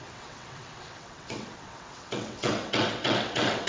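Hammer tapping a screw extractor (easy out) into a drilled-out, snapped head stud in an LS3 engine: one sharp metal tap about one and a half seconds in, then six more strikes at about three a second.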